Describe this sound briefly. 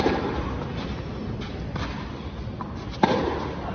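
Tennis ball being struck by rackets and bouncing on the clay court.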